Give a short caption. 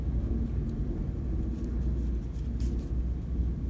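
Soft, scattered rustles and ticks of yarn and a tapestry needle being worked through crocheted fabric by hand, over a steady low hum.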